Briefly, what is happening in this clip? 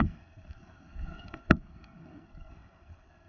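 Rain and water splashing on wet ground.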